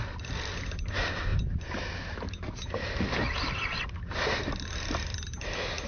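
Wind and sea noise rushing over the microphone on a boat, with a low rumble and some mechanical rattling and clicking, as from a spinning reel being worked during a fight with a fish.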